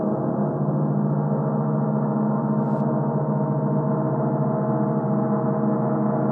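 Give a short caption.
Gong played in reverse: a steady, dense drone of many overlapping overtones, with no strikes heard.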